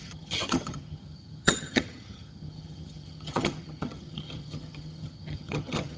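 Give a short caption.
Scattered clicks and knocks of hard plastic as a pickup's headlight assembly is worked loose and pulled out of its housing.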